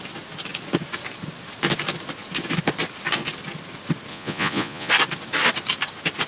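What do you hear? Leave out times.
Lego bricks clicking and clattering as they are picked up and pressed onto a base: an irregular string of small, sharp plastic clicks.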